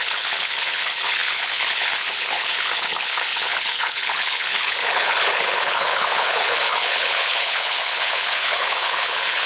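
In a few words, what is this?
frying oil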